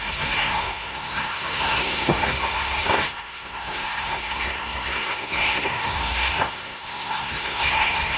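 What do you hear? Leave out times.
Large stationary band sawmill running as its blade rips lengthwise through a big mango log.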